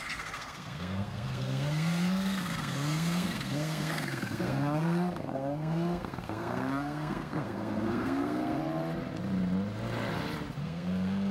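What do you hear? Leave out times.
A turbocharged Subaru Impreza rally car and a Ford Focus RS racing on snow.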